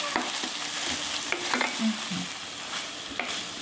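Onion, pepper-paste and herb mixture sizzling in a hot frying pan on the pan's leftover heat, the burner just switched off, while it is stirred with a spoon that clinks against the pan a few times.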